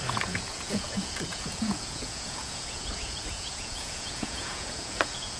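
A steady, high-pitched chorus of insects, with a single sharp click about five seconds in.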